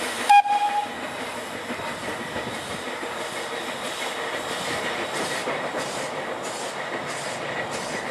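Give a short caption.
Small steam tank engine running with steady chuffing and rail noise.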